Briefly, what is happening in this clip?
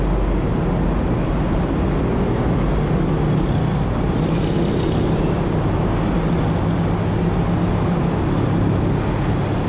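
Steady drone of motor traffic inside a road tunnel: a box truck and motorbikes running close together, heard from a scooter following them, with a strong low hum that holds steady throughout.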